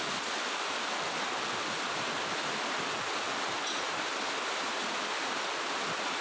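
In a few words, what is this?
noise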